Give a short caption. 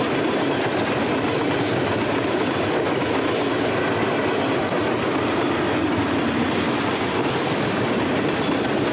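Freight train of tank cars rolling past close by: a loud, steady rumble and rattle of steel wheels on the rails.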